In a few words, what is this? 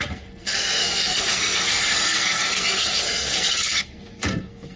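compressed air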